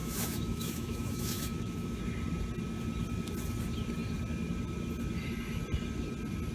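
Steady low outdoor background rumble with a faint steady high tone running through it. A couple of brief rustles come about a half and one and a half seconds in.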